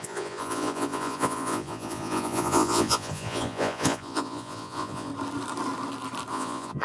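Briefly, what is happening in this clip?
A knife shaving thin curls off a whole frozen fish, a long run of dry scraping with a squeaky ringing edge.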